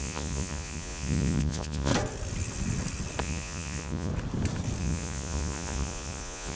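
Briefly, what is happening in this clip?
Mountain bike riding down a dirt forest singletrack: a rough, uneven rumble of tyres and bike over the trail, mixed with wind buffeting the microphone.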